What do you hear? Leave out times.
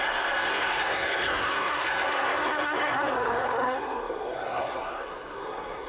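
Nathan chime air horns on Long Island Rail Road cab cars, heard as a string of separate horn blasts cut together: a Nathan K5LA five-chime horn first.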